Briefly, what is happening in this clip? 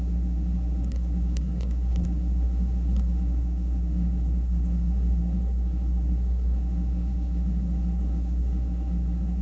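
Steady low electrical hum, several even tones held unchanged, with faint scattered clicks and ticks. It is the noise of the transfer, since the film footage itself has no soundtrack.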